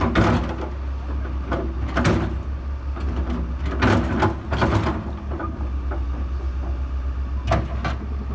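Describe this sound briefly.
Case tracked excavator's diesel engine running at a steady low drone, while its bucket scrapes and knocks against rocks and dirt in irregular bursts as it digs out the bank.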